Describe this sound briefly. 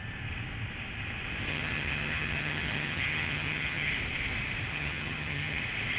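Wind noise from the airflow over the camera microphone of a paraglider in flight.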